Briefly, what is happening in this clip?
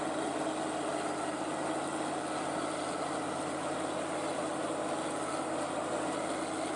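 CLAAS Crop Tiger 30 tracked combine harvester running steadily while it harvests rice: an even, unchanging engine and machinery drone.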